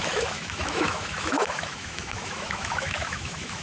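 Footsteps wading through shallow water, with sloshing and trickling. There is a louder splash about one and a half seconds in, and a sharp click a little later.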